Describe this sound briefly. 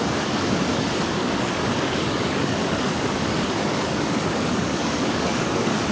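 Waterfall and whitewater pouring over boulders close by: a steady, even rush of water.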